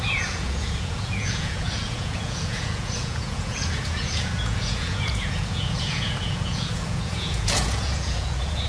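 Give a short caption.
Birds chirping: many short, falling chirps over a steady low rumble.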